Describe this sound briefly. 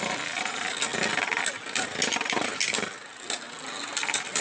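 Two Beyblade Burst spinning tops, one fitted with a marble as its tip, spinning in a plastic bowl stadium: a steady whirring of the tips on the plastic, broken by many sharp clacks as the tops strike each other and the rim.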